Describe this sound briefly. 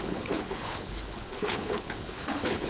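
Fire in a small Pomoly wood stove crackling faintly.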